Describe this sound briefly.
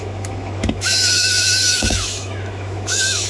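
Small electric screwdriver driving screws back into a phone. The motor whines in three short spurts, and the first two end in a sharp click.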